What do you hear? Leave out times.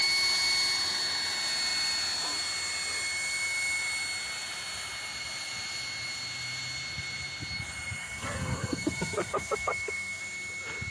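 Brushless electric ducted fan (Viverrine VMD55C20) pushing an Associated RC18B buggy.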